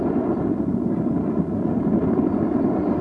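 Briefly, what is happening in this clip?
The YS .45 model glow engine of a radio-control F-16 scale jet, driving a pusher propeller, running at high throttle in flight with a steady buzzing drone.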